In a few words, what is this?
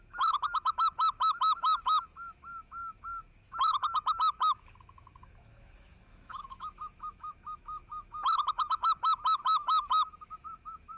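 zebra dove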